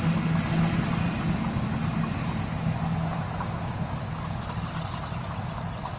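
Diesel locomotive engine running with a steady low throb and a faint high whine that slowly sinks in pitch, the whole sound fading gradually as it moves away.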